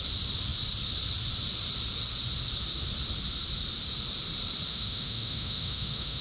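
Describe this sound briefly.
Chorus of Brood X periodical cicadas: a steady, high-pitched buzz that never lets up, with a fainter lower drone beneath it. Light wind rumble on the microphone.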